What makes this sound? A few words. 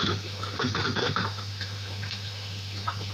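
glass jar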